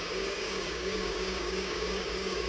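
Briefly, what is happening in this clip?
Electric blender running steadily, its motor hum and rushing whir blending a green smoothie of greens, yogurt and almond milk.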